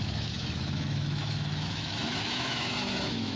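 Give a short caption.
Demolition derby cars' V8 engines revving hard, their pitch rising and falling again and again.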